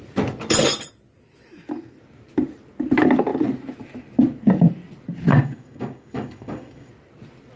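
Wooden churning stick being worked by hand in an earthen pot of yogurt: irregular knocks and scrapes of wood against clay, with a brief loud scrape about half a second in and a short gap just after.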